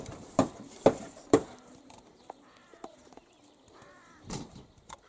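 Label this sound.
hammer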